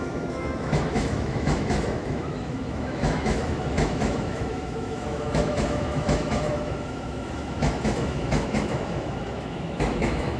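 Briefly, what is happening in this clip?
E001 series 'Shiki-shima' train passing through a station platform: a steady running rumble with its wheels clicking over the rail joints, the clicks coming in pairs as each bogie crosses.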